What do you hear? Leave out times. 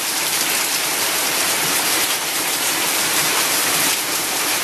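Heavy rain falling steadily, an even hiss of downpour.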